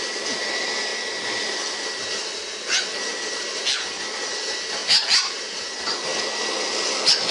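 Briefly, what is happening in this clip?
A handheld electric appliance runs with a steady whirring rush and a thin high whine. A pug lunges and bites at it, making several short sharp sounds.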